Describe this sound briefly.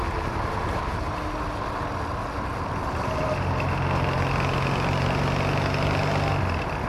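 Triumph Bonneville parallel-twin engine running under way with wind and road noise, the pitch rising and falling a few times as the throttle opens and closes.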